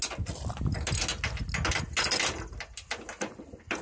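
Heavy steel tie-down chain rattling and clanking as it is pulled and fed along a flatbed trailer's steel side rail, a quick run of metal clinks with the loudest clatter about two seconds in.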